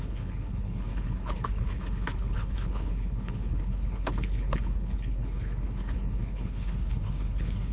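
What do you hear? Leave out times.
Steady low hum of a car idling, heard from inside its cabin, with a few faint clicks and rustles from eating and handling food.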